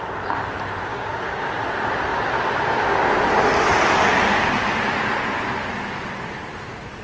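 A vehicle passing close by: a rushing noise that swells to a peak about halfway through and then fades away.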